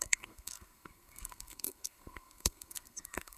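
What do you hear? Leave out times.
Inaudible ASMR whispering very close to the microphone: a steady stream of soft mouth clicks and lip smacks with wordless whispers.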